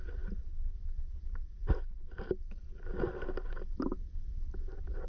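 Muffled, steady low rumble of a GoPro recording underwater in its waterproof housing, with irregular clicks and short knocks, the sharpest about one and a half seconds in.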